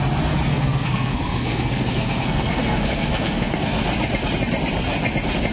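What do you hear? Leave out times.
WDP4B diesel locomotive hauling an express through a station at speed.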